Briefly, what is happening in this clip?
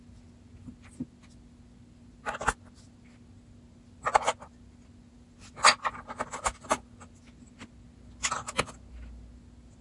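Lego bricks being handled and pressed into place on a Lego vacuum engine, their cylinder wall pieces slick with olive oil: quiet, irregular plastic clicks and light scrapes, spaced out with short pauses between them.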